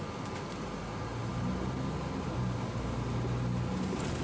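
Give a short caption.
Ford shuttle bus heard from inside the cabin while driving: steady engine and road noise.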